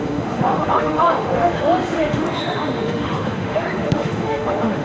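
Distant shouting voices of players and spectators across an outdoor soccer field, with one sharp thump a little past halfway: a soccer ball being kicked.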